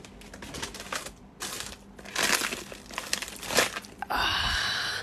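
Rummaging through belongings: irregular crinkling and rustling of things being handled, with a few knocks, then a steady rasping noise about a second long near the end.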